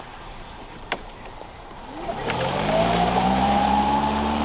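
Toro 60V Flex-Force battery lawn mower: two sharp clicks, then about two seconds in its electric motor starts and the blade spins up with a rising whine, settling into steady running as it begins cutting grass with the bagger on.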